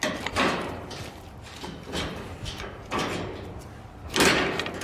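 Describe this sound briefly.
A Shiba Inu pawing through a gap in a wire mesh fence, scraping and rattling as it claws a deer antler across dirt and a concrete block. The sound comes in irregular bursts, about six louder ones, with small clicks between.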